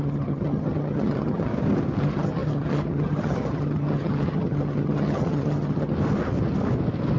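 Blizzard wind buffeting the microphone: a continuous low rumble that rises and falls slightly.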